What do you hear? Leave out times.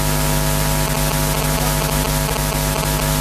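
Steady electrical mains hum and static hiss from the sound system.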